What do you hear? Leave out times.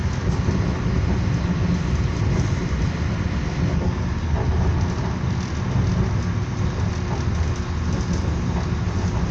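Steady rumble of a moving passenger train, heard from inside the carriage: the wheels running on the track and the car body rattling, heaviest in the deep bass.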